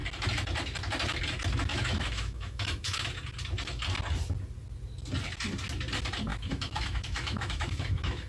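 Rapid typing on a keyboard: runs of quick keystroke clicks, with a short pause about four and a half seconds in.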